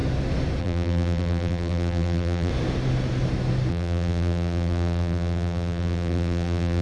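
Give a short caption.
Cessna 172's piston engine and propeller droning steadily, heard inside the cockpit.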